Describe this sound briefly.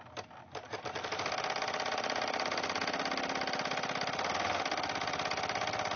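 Single-needle embroidery machine stitching the placement outline of an appliqué design, heard sped up as a fast, even rattle. A few faint clicks come first.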